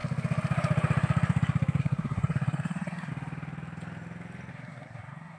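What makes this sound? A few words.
vehicle engine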